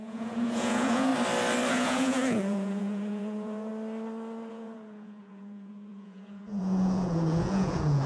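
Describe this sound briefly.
Skoda Fabia S2000 rally cars' naturally aspirated 2.0-litre four-cylinder engines revving hard, the pitch climbing and dropping again and again through gear changes and lifts, with tyres squealing.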